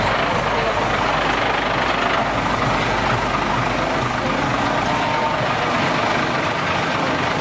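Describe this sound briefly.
Diesel engine of a Scania aerial ladder fire truck idling steadily.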